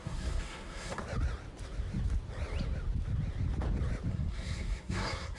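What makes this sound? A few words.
car door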